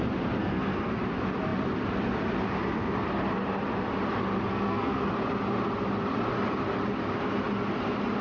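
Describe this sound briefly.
Alstom NS93 rubber-tyred metro train running into an underground station and slowing to a stop.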